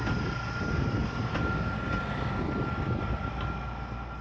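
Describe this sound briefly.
Electric locomotive sounds. First the CRRC 'Bison' electric locomotive runs slowly along the track with a steady high tone over low rolling rumble.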